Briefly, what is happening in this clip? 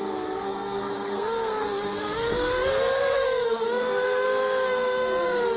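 ZMR 250 mini quadcopter's brushless motors and propellers whining in flight, heard from the onboard camera.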